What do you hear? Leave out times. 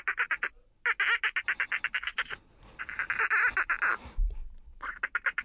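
Dolphin chatter.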